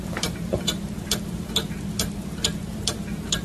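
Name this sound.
cuckoo clock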